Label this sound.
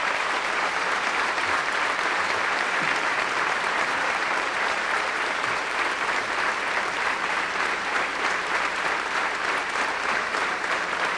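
audience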